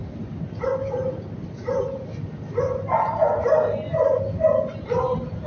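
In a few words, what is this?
dog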